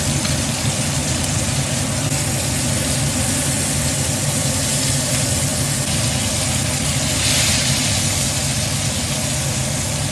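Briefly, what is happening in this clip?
NY strip steaks sizzling in hot fat with garlic cloves in a stainless steel skillet, being basted and turned with tongs, over a steady low hum.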